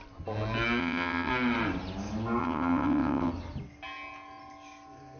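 A cow moos twice, two long calls each rising and then falling in pitch, the second louder at its end. After them comes a fainter, steady ringing tone.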